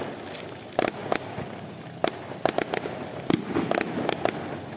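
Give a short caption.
Fireworks going off in a rapid, unbroken series of bangs and crackles.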